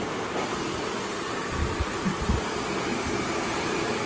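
Handheld hair dryer running steadily, blowing onto an aluminium foil cap over bleached hair, with a few low thumps of air buffeting about two seconds in.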